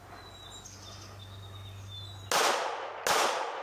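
Two semi-automatic pistol shots about three-quarters of a second apart, a little over halfway in, each followed by a short echo that dies away.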